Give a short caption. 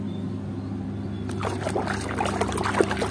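Hands sloshing and splashing a toy in a tub of water.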